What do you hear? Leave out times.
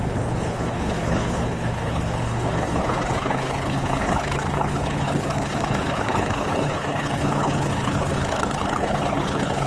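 Class 37 diesel-electric locomotive's English Electric V12 engine running under power as it hauls a test train past.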